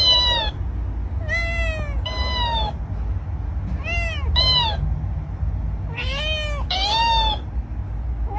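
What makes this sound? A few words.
cat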